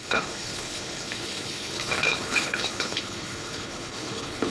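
Slotted spoon and other kitchen utensils knocking and clinking against the frying pan and plate, a few separate short clicks, as fried chicken pieces are lifted out of the oil.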